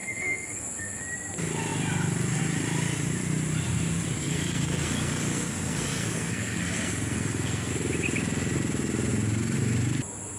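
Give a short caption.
Steady outdoor insect chorus, a continuous high buzzing, with scattered faint short chirps.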